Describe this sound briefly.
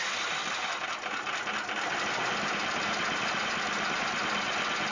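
Yamakoyo SH7000DXE generator's 13 hp engine starting abruptly and running steadily on a small flow of natural gas, its pitch shifting up and down a few times as the gas valve is adjusted.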